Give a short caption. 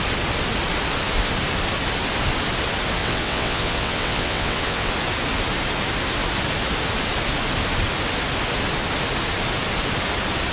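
Steady hiss of the recording's background noise, strongest in the high frequencies, with nothing else sounding.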